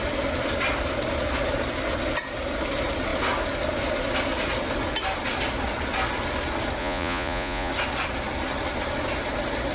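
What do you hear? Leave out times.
A metal spoon scraping and clicking against a pan now and then as stir-fried beef tendon is scooped out, over a steady hiss.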